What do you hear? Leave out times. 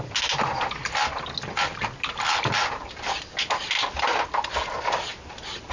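Leafy greens being washed by hand in a plastic basin of water.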